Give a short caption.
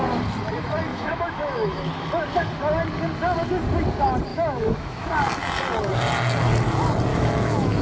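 Street stock race cars' engines running around a paved oval, their pitch rising and falling as the pack laps.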